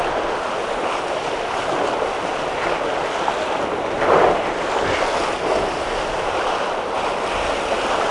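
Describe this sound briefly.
Water rushing past the hulls of a Tornado racing catamaran under sail, with wind on the microphone.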